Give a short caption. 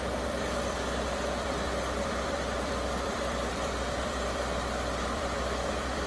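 Caterpillar tracked hydraulic excavator's diesel engine running steadily with a deep, even hum.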